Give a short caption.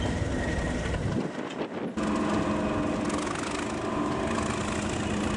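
English Electric Class 37 diesel locomotive.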